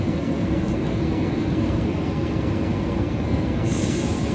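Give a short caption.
Steady low rumble of outdoor background noise, unchanging throughout.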